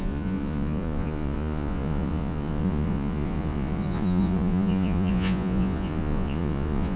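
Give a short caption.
Steady low mechanical rumble with a constant hum, and a thin high steady whine above it.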